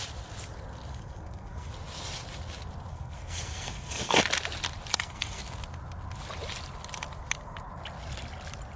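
Footsteps rustling and crunching through dry fallen leaves on a grassy bank, with one sharper crunch about halfway through, over a steady low rumble.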